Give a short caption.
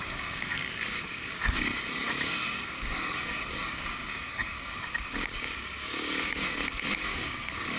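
Motocross bike engine heard on board while racing round a dirt track, its note rising and falling as the throttle is opened and shut through the corners and straights. Now and then a sharp thump cuts through.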